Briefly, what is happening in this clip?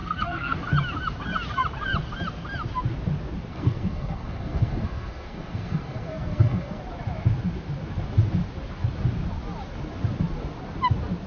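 Water lapping and wind noise on a lake, heard from a small boat.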